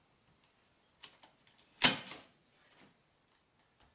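A hand-operated staple gun fires once about halfway through, a single sharp snap as it drives a staple through plastic liner into a wooden 2x4 frame. A few lighter clicks come just before it.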